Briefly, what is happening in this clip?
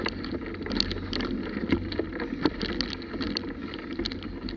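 Bicycle rolling slowly over a rough dirt trail: a steady low rumble of tyres and mount vibration, with frequent small rattles and knocks.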